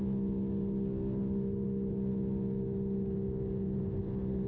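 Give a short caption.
The 2021 Spark Evo personal watercraft's engine running at a steady high throttle and holding one even pitch, over the rush of spray against the hull.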